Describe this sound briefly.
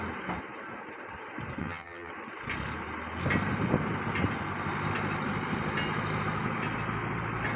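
Escorts Hydra 12 pick-and-carry crane's diesel engine running steadily under load as it hoists a piling rig unit.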